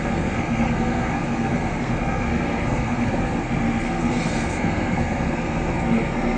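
Steady mechanical drone with a constant low hum.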